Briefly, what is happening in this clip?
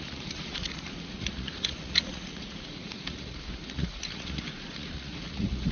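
Storm wind gusting across a GoPro's microphone held out an open window in heavy snowfall.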